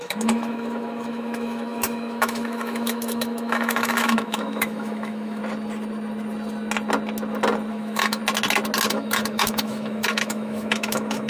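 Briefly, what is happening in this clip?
Small clicks, taps and light metallic clatter of hand work on a pinball playfield: rubber rings being handled and fitted onto the posts and a nut driver touching the metal posts.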